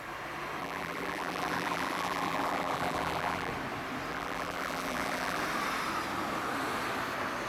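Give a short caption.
Road traffic passing on the street.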